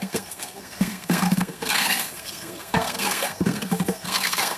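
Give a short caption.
A long metal ladle scraping and knocking against the side and bottom of a large aluminium cooking pot as spice paste is stirred, in a quick run of irregular clacks and scrapes.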